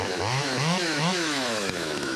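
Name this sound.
chainsaw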